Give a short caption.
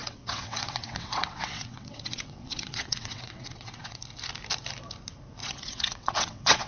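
Clear plastic packaging bags crinkling as small bagged parts are picked up and handled, in irregular rustles and crackles.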